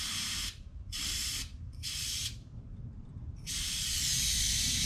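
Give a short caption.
Aerosol insecticide can spraying in bursts: four short hisses.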